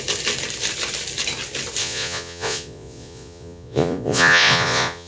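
Onion powder shaken from a plastic spice shaker over a slow cooker crock, a light hissy rattle of granules for a couple of seconds. About four seconds in come louder knocks and rustling as the next seasoning container is picked up and handled.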